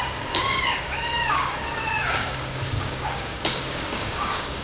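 Shih Tzu puppy whining, a quick run of short, high cries over the first couple of seconds, then fainter. A loud thump near the end.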